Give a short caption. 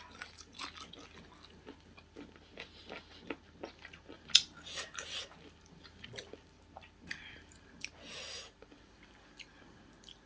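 A person chewing and biting food close to the microphone, with irregular crunches and small clicks, while eating grilled seafood and a shredded vegetable salad.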